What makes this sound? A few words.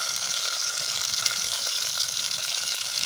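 frying fish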